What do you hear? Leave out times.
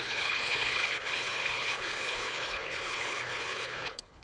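Milling machine spindle turning a boring head as it cuts a bore in a metal block, a steady whine over the noise of the cut. It runs in two stretches.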